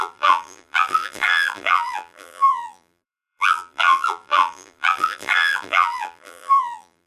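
A dog yipping and barking in quick, short calls, several ending in a falling whine. The same run of calls plays twice, with a short pause between.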